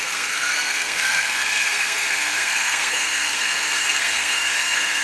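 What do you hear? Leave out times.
Model Atlas SD35 locomotive pulling away under power. Its Digitrax SDH164D sound decoder plays an SD40-2 diesel sound through a small speaker.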